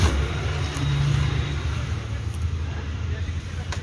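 Steady low vehicle rumble heard from inside the car with its door open, with a few light knocks and rustles in the first half second as a person climbs out of the seat.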